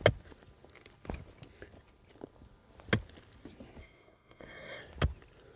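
Pickaxe striking into the soil while digging a trench: three heavy blows a few seconds apart, with softer crunching and scraping of dirt between them.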